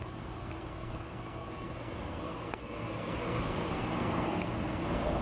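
Steady low hum of the 2008 Chevy Avalanche idling, with a fan-like hiss. A single sharp click comes about halfway through, after which the hiss grows louder.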